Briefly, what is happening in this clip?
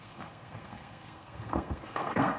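A sharp knock as a pepper shaker is set down on a countertop.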